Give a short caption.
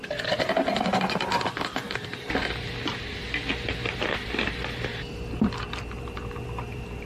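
A drink poured from a bottle into a glass mug, the pitch rising as the glass fills.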